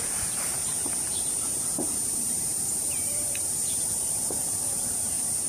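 Steady high-pitched buzz of an insect chorus, with a few faint ticks and one sharper click about two seconds in.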